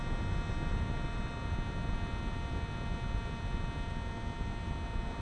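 A Zagi v4 RC flying wing's motor and propeller, heard from its onboard camera, run at a steady whine made of several high tones. Under it, wind buffets the microphone in flight with a low rumble.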